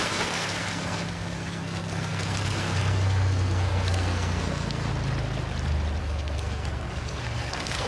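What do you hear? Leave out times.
Outdoor riverside ambience of traffic and water.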